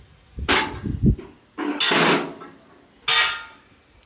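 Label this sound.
metal tools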